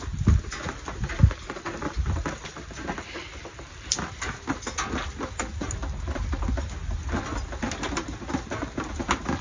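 Storm rain dripping and pattering close to the phone, with scattered sharp taps. Irregular low rumbling buffets on the microphone run underneath.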